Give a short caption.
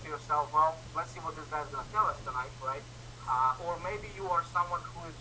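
A man talking continuously over a web video call, his voice thin and cut off in the highs, with a steady low hum underneath.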